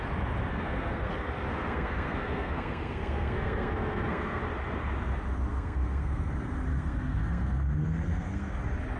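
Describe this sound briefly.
Road traffic noise: a steady rumble and hiss.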